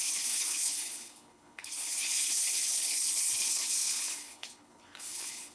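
Tiny Adventure Force Nano Racer RC car's electric motor and plastic gears whirring at high pitch as it drives, in two long runs with a short stop about one and a half seconds in, then dying away near the end.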